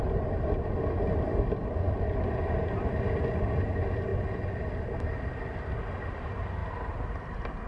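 Steady wind noise on a bicycle camera's microphone with tyre noise from a bicycle rolling along the road, easing off a little as the bike slows.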